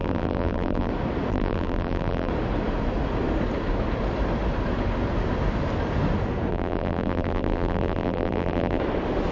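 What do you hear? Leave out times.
Steady roar of rushing, cascading water, even and unbroken throughout.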